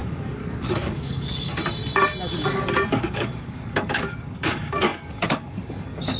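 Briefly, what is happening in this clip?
Stainless steel lids, bowls and ladle clinking and knocking against steel containers: a string of sharp metallic clicks, some ringing briefly, over a steady hum of street traffic.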